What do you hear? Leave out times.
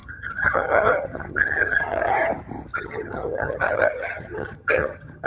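Dogs barking and whining in a string of short, uneven calls.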